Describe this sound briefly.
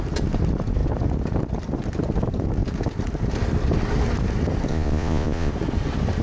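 Adventure motorcycle riding on a rough dirt and gravel road: steady engine and riding noise with the tyres jolting over loose rock and wind on the microphone.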